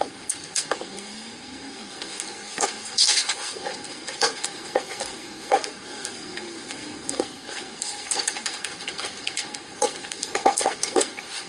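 Fork clicking and scraping against a ceramic bowl while digging into crumbly cake, with irregular sharp clicks every second or so.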